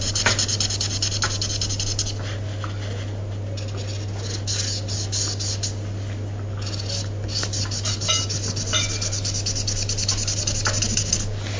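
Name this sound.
marker pen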